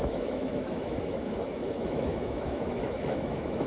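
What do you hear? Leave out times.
A train running on the rails, with steady rumble and wheels clicking irregularly over rail joints.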